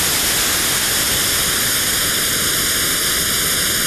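White noise run through a Korg Kronos Stereo Dynamic Compressor (DNC1) and mixed about 50-50 with the dry signal, so the compressor's 0.6 ms lag comb-filters the hiss. A dip near 800 Hz and evenly spaced notches above it form and deepen about one and a half seconds in.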